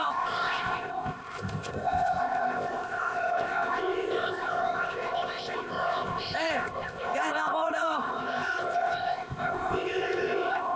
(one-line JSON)
{"title": "Pl. du Village, Dunkerque, France - Carnaval de Dunkerque - Mardyck", "date": "2020-02-15 16:00:00", "description": "Dans le cadre du Carnaval de Dunkerque - Bourg de Mardyck (Département du Nord)\nBande (défilée) de Mardyck\n\"Libérez les harengs !\" - le défilée prend fin...", "latitude": "51.02", "longitude": "2.25", "altitude": "3", "timezone": "Europe/Paris"}